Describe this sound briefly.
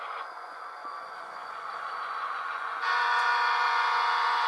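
Model diesel locomotive's sound unit sounding a multi-chime air horn in four blasts, the last two long.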